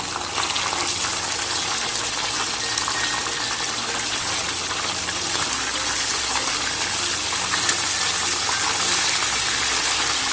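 Whole tilapia deep-frying in hot oil in a wok: a steady, loud sizzle with small crackling pops throughout.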